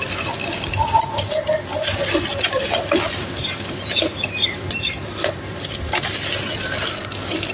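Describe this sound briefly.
Dry sand-cement chunks crushed and crumbled by hand: gritty crunching and crackling with many small irregular clicks as grains trickle and patter down.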